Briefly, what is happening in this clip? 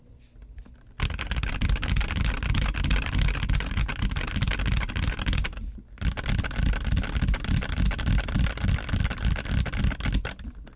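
Typing on an MK870 mechanical keyboard fitted with a polycarbonate plate, PCB-mounted stabilizers, JWK Black linear switches and DCX black-on-white keycaps.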